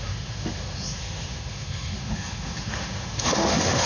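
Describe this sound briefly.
A macaque wading in shallow pond water.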